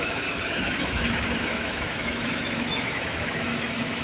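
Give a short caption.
Double-decker bus engine running close by.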